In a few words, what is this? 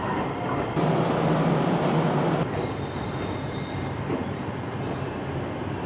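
subway train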